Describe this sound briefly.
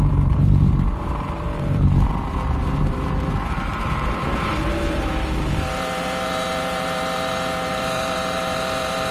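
Bass clarinet with two small microphones inside it, feeding back through nearby speakers and shaped by the keys.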